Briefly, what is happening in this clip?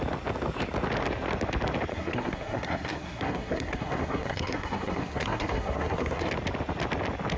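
Wind buffeting the phone's microphone with crackling gusts while riding in a moving auto-rickshaw, with vehicle and road noise underneath.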